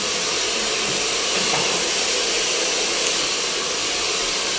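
Steady airy hiss of a hair dryer running in the salon, with one short snip of hair-cutting scissors about three seconds in.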